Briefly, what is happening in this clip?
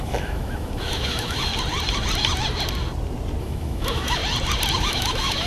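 Baitcasting reel being cranked.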